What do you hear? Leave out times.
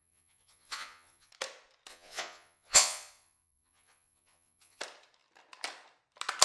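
Ruger 10/22 rifle, unloaded, being reloaded again and again.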